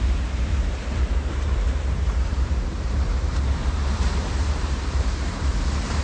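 Sea waves surging and breaking along the shore at high tide, under heavy wind buffeting on the microphone. The surf swells about four seconds in. Near the end the hiss cuts off abruptly, leaving only a low rumble.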